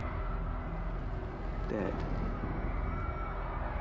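A steady low rumbling background ambience runs under a man's voice, which says the single word "Dead" about two seconds in.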